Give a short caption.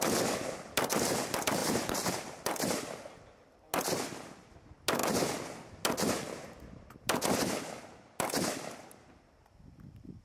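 Rifle gunfire.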